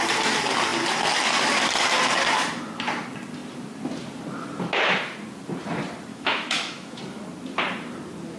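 Horizontal window blinds rattling as they are drawn up, for about three seconds. Then a sharp knock about four and a half seconds in, followed by a few lighter clicks and taps.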